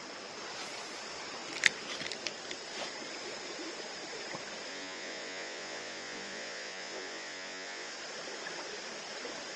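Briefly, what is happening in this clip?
Creek water running steadily over a shallow riffle, an even rush.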